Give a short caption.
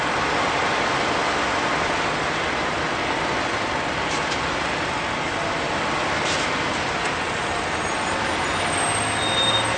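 Grab lorry's diesel engine running steadily, heard as a constant noisy hum with street noise.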